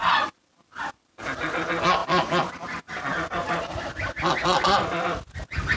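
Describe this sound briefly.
Domestic white geese honking in long, repeated stretches.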